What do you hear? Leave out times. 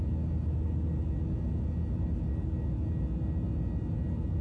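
Steady cabin noise of an airliner in cruise-like flight: a loud, even low rumble of the engines and airflow heard inside the cabin, with a few steady humming tones over it.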